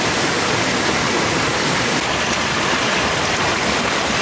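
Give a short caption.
Steady rushing noise, even across low and high pitches.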